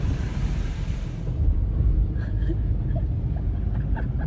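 Car driving, heard from inside the cabin. For the first second and a half there is a hiss of tyres on the wet, flooded road, then a low, steady road rumble.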